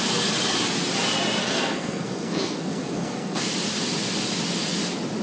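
CNC milling machine running an automatic tool-length measurement cycle on its tool setter: a steady hiss whose brighter part cuts in and out several times.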